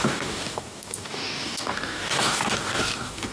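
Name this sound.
paper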